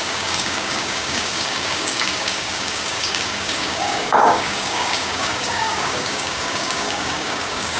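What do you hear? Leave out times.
Batter-coated cauliflower florets deep-frying in hot oil.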